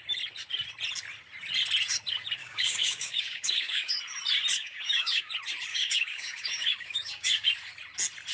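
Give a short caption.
A large flock of budgerigars chattering and chirping together, a dense, unbroken mass of overlapping high, short calls.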